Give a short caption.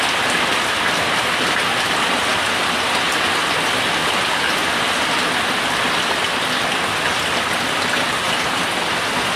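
Steady rain falling, an even hiss, with a few faint clicks.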